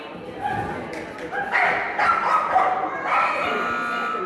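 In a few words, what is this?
dog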